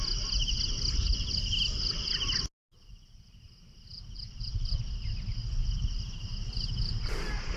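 Insects chirping in a steady chorus of rapid, evenly pulsed high trills, over a low rumble. The sound cuts out completely for a moment about two and a half seconds in, then the chorus returns.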